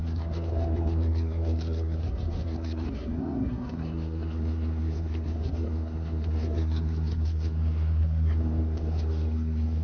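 Knife, the serrated back edge of a Dexter Dextreme fillet knife, sawing and cutting through shark flesh and cartilage, making scattered small clicks and scrapes. A steady low hum runs underneath throughout and is louder than the cutting.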